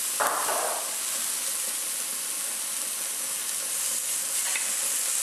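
Thin slices of marinated meat sizzling on a hot tabletop Korean barbecue grill plate, a steady hiss with a brief louder burst about half a second in.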